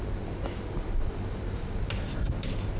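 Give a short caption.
Chalk writing on a chalkboard.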